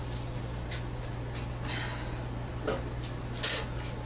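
A few light knocks and rustles of things being handled on a kitchen counter, spread through the second half, over a steady low hum.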